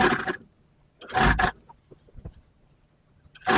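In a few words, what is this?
sewing machine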